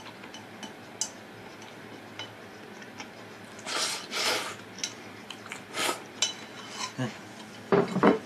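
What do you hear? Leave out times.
Eating utensil scraping and clinking against a donburi rice bowl in short scattered strokes.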